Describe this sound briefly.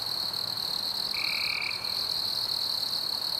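A chorus of calling animals.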